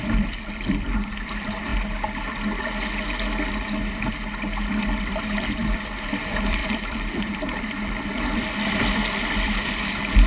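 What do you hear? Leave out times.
Water rushing and splashing along the hull of a small Sabot sailing dinghy moving briskly through choppy water, with wind buffeting the microphone. A few short, sharp thumps stand out along the way.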